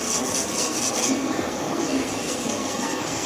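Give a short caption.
Pen scribbling rapidly back and forth on paper, shading in a drawing, in stretches of quick strokes broken by two short pauses.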